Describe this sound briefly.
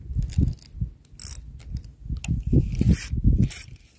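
A Tridentech Killer 20 spinning reel being cranked in spurts to retrieve a squid jig: mechanical clicking and rattling from the handle and gears, mixed with knocks from handling the rod.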